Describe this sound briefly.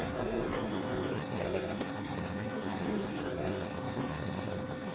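Onboard-camera sound of a FunCub RC plane in flight.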